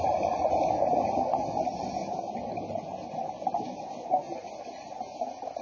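Underwater rush of air bubbles that fades gradually over several seconds: a scuba diver exhaling through the nose to clear a partly flooded mask.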